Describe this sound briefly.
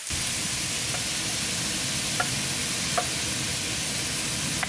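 Pork belly and chopped green onion sizzling and frying on a round griddle pan over a gas flame, stirred with a wooden spatula.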